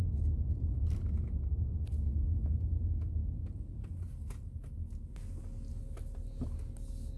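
Low rumble of a car driving, heard from inside the cabin, growing quieter about three seconds in and then running on more evenly.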